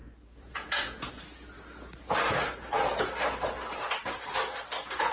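Small hardware being handled: wall plugs and screws clicking and rattling, with a couple of sharp clicks about half a second in and a dense run of clicks and rattles through the second half.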